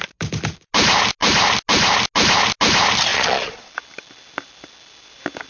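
A rapid volley of handgun shots, about two a second, each sharp bang ringing out briefly; the last one rings longest and the shooting stops about three and a half seconds in. Faint scattered knocks and scuffling follow.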